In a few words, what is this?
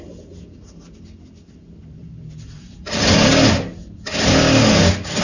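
sewing machine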